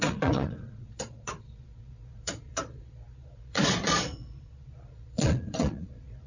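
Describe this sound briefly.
Relays and solenoid coils of a Gottlieb System 80-series pinball machine firing one after another in relay and solenoid test.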